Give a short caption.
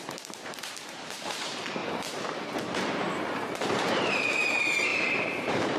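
New Year's Eve street fireworks going off all around: a dense, continuous crackle of firecracker bangs and rocket bursts.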